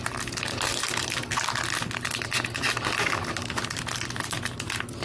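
Pokémon booster pack's plastic wrapper being opened by hand, with dense, irregular crinkling and crackling.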